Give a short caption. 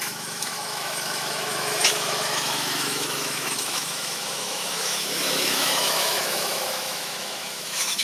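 Motor traffic: a steady engine hum.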